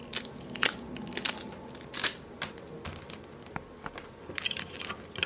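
Irregular clicks and short scrapes of hard objects handled on a metal surface: multimeter probe tips and a small circuit board being moved around in a metal board holder.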